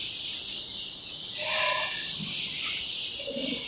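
Chalkboard being wiped with a duster, a soft steady hiss. A short animal call sounds about two seconds in and a lower call near the end.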